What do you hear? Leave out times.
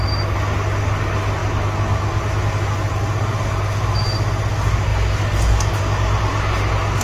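Steady electrical hum of bench equipment.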